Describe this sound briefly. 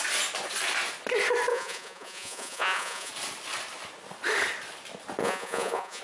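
Newspaper rustling and crinkling in irregular bursts as a pet rat drags a sheet across a vinyl floor and into a cardboard box to build a nest.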